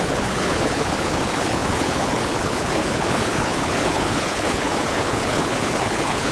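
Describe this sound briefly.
Waterfall: water pouring and splashing in a steady, loud rush with no change.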